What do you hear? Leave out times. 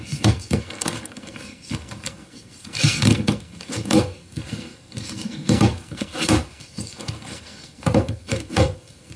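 Plastic 3x3 Rubik's cube being turned and tipped over on a wooden tabletop with fingertips: irregular clacks and thunks, some single and some in quick clusters.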